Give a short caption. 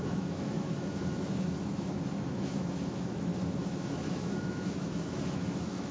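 Heavy diesel construction machinery running steadily: a constant low engine drone with a thin, steady whine above it.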